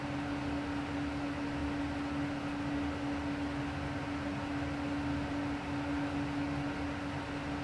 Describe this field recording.
Fête des Morts, Cimetière du Père Lachaise - Paris, Ventilation sous terre